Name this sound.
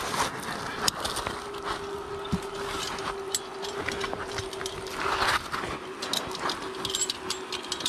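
climbing gear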